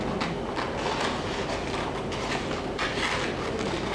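Scissors cutting through coloured paper: a handful of short, irregular snips, the clearest about three seconds in.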